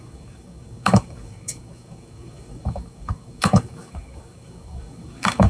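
Sharp clicking from a computer's pointing device: four short clusters of one to three clicks, spaced one and a half to two seconds apart, with a few fainter ticks between.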